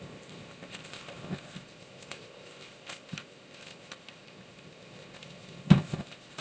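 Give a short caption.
Plastic bubble wrap crinkling, with light taps and clicks, as it is pressed down and taped at the corners.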